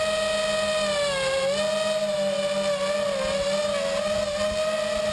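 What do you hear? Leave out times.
A homebuilt drone's electric motors and propellers whining steadily, picked up by the GoPro mounted on the drone itself. The pitch dips briefly a couple of times as the throttle changes.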